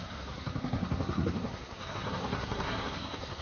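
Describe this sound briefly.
CH-47 Chinook tandem-rotor, twin-turboshaft military helicopter flying low and close as it comes in to land.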